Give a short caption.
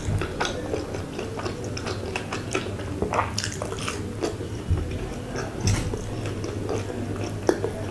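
Close-miked chewing and biting of food, crunchy fried pakoras and soft rice, with many short crisp crunches and wet mouth clicks over a faint steady low hum.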